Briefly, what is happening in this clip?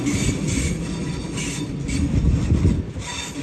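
A train rolling on the tracks with a steady rumble, its wheels squealing in high tones on and off.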